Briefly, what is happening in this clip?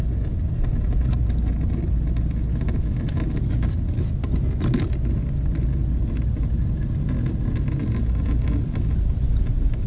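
Green engine coolant splashing into a plastic bucket as it drains in a stream from a motorcycle's cooling system, over a steady low rumble.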